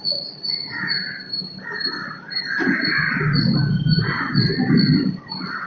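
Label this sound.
crow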